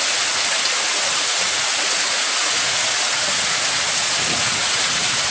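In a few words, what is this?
running water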